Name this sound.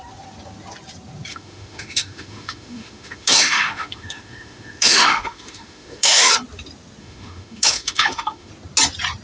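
wok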